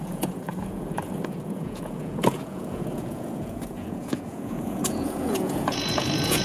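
A wheeled suitcase dragged over a concrete sidewalk: the wheels rumble, with sharp clicks as they cross the pavement joints. Near the end a brief steady high-pitched tone sounds over it.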